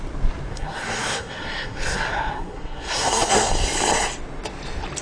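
A person slurping instant cup noodles and broth, in two stretches: a shorter one about a second in and a louder one about three seconds in.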